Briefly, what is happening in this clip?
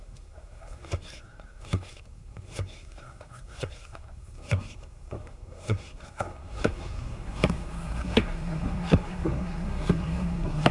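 Small kitchen knife slicing a peeled cucumber on a wooden cutting board.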